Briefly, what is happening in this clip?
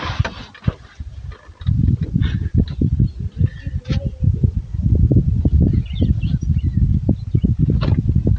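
Gusty low rumbling of wind buffeting a phone microphone.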